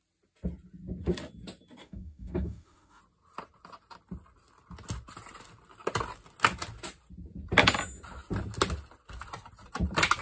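Irregular knocks, clicks and clatter of plastic as a brushcutter's top cylinder cover is worked loose by hand and its clips are pried free.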